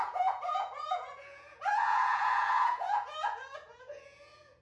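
A woman wailing and sobbing in acted anguish: a long held cry breaks into short gasping sobs, a second loud wail about two seconds in, then sobs that fade away near the end.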